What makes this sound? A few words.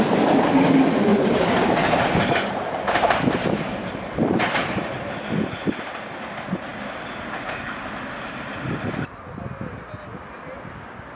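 train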